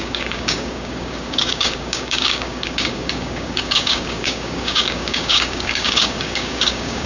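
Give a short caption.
Short scraping strokes of a knife paring the skin off a potato, with light clicks on the cutting board.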